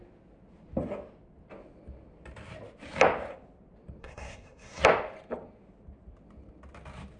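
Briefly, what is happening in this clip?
A large knife slicing a red onion into rings on a wooden cutting board.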